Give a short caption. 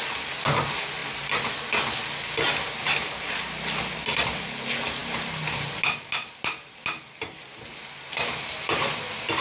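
Ground pork sizzling as it fries in a stainless steel pan, with a steady hiss.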